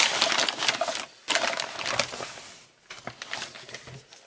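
Brown kraft wrapping paper rustling and crinkling under the hands as it is unwrapped and pushed aside. It is loud through the first three seconds, with a brief break about a second in, then drops to softer scattered crackles.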